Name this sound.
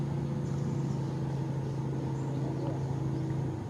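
vehicle engine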